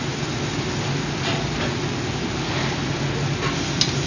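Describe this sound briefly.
Steady restaurant-kitchen noise: a low hum under a sizzling hiss from the grill, with three sharp clinks of utensils or dishes.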